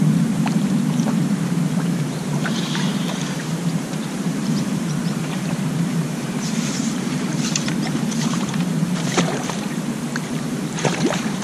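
A small mirror carp splashing at the surface as it is played in on a float rod and drawn toward the landing net. Scattered light splashes and clicks come more often near the end, over a steady low rumble.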